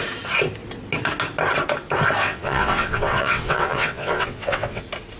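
Metal teaspoon clinking and scraping against a ceramic mug in a quick run of strokes as a hot drink is stirred, thinning out to a few taps near the end.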